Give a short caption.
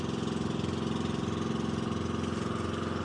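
Engine of a motorized outrigger boat (bangka) running steadily while underway, its pitch and level unchanging.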